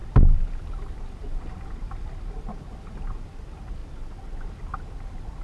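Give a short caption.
Kayak being paddled, heard from a camera mounted on its bow: a steady low rush of water, broken by five loud thumps.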